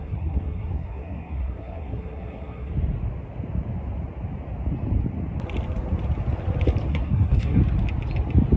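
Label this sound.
wind noise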